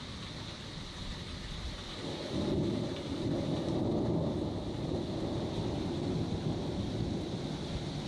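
Thunder rumbling over steady rain. The rumble swells about two seconds in, is loudest for the next two seconds, then rolls on more quietly.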